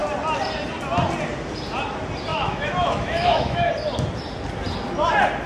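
Dull thuds of a football being kicked and struck a few times, with players calling and shouting to each other.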